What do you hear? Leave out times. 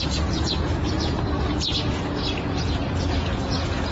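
Small birds chirping in quick, short calls again and again.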